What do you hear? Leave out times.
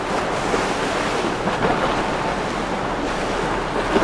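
Waterfront ambience: wind buffeting the microphone over a steady wash of water and boat noise, with a few short knocks scattered through it.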